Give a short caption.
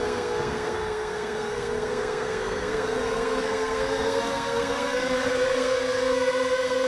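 Quadcopter's Sunnysky 2204 2100kv brushless motors and propellers whining in flight, heard from the onboard camera.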